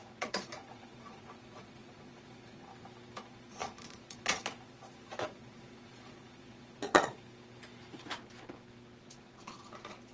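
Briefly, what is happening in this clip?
Scattered small metallic clicks and ticks of pliers and a screwdriver on a light switch and copper wire, as a wire is looped and fastened under the switch's terminal screw.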